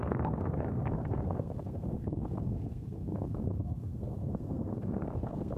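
Wind buffeting the microphone in a steady low rumble, with faint voices underneath.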